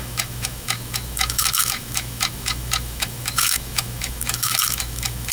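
Twin-bell wind-up alarm clock ticking, about four ticks a second, then its bell ringing loudly from about five seconds in.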